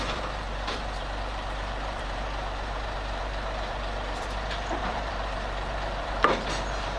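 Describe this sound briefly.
Tka7 rail truck's diesel engine running steadily as it creeps up to the passenger car.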